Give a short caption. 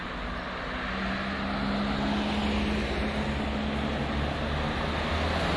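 Road traffic passing close by: tyre and engine noise swelling and fading.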